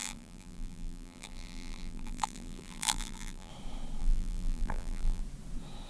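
Small clicks and light scrapes as an expanded jacketed hollow-point bullet is picked up and turned in the fingers on a gelatin block, with a low rumble of handling noise about two thirds of the way through.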